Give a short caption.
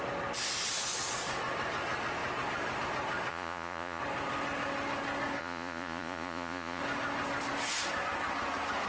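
WDM-3D locomotive's 16-cylinder ALCO 251 diesel engine running with a steady, even chugging.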